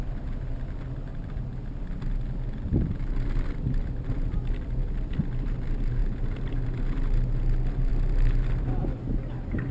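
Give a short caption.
Ride-along sound of a bicycle on city streets: a steady low rumble of tyres and road vibration, broken by a few sharp knocks from bumps.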